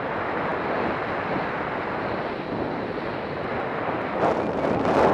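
Steady rush of wind over the microphone mixed with the hiss of sliding fast down a groomed ski piste, with two louder surges near the end.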